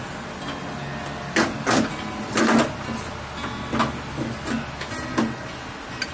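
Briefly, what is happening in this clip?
A rat guard being fitted to the underside of a washing machine's base by hand: scattered irregular clicks and knocks.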